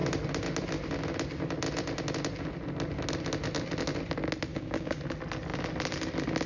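Rumble and rapid, irregular crackle of the SpaceX Super Heavy booster's Raptor engines during ascent, heard from the ground as the sound reaches the launch site.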